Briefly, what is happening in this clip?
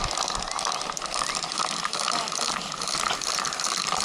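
Push-button spincast fishing reel being cranked: a dense run of sharp, irregular clicks over a faint steady whirr, with rustle from the hands on the reel.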